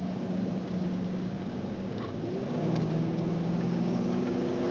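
2002 Jeep Wrangler TJ engine running steadily under way, heard from inside the cabin. Its note changes about halfway through and settles lower.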